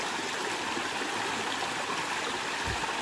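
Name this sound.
stream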